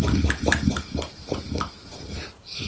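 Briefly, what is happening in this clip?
Large dog snoring loudly in its sleep.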